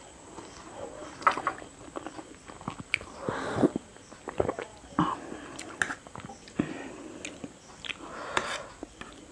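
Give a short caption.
Close-miked chewing and mouth sounds of someone eating masala instant noodles, with sharp clicks of a fork against a plate.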